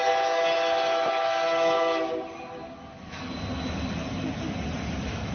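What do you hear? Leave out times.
Diesel locomotive horn sounding a chord of several notes.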